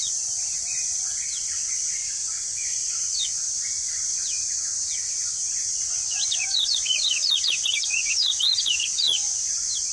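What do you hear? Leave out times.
Lombok yellow white-eye (kecial kuning) singing in bursts of rapid, high, sharp chirps.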